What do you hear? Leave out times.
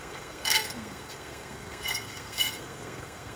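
A series of sharp ringing clinks of hard objects knocking together, like dishes or utensils.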